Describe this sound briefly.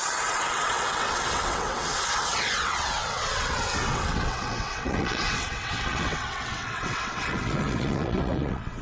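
JetCat P60 model jet turbine whining as the radio-controlled jet accelerates down the runway.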